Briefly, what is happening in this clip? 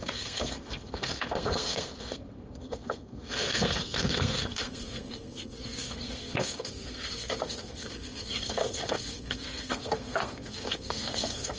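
Paper sales brochures being handled and leafed through.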